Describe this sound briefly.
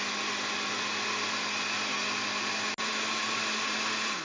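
Countertop jug blender running, puréeing apple, orange and lemon pieces with water into juice.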